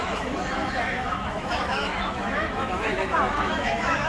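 A group of people talking over one another: steady overlapping chatter of several voices at once.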